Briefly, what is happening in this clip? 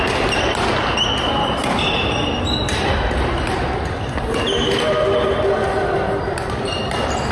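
Badminton rally in a gymnasium: sharp clicks of racket strings hitting the shuttlecock and short high squeaks of sneakers on the gym floor, over a background of people chatting in the hall.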